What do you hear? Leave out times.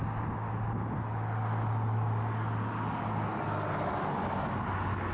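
Steady road noise of cars and trucks passing on a highway bridge, over a steady low hum.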